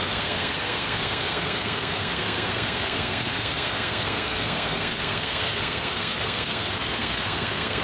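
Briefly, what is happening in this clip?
Large river waterfall pouring over rock ledges: a loud, steady rush of falling water with a strong hiss.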